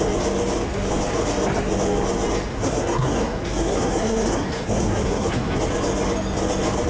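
Electric deli slicer cutting, the food rasping and scratching against the spinning blade as the carriage is pushed back and forth, over a steady hum. A single sharp knock about two and a half seconds in.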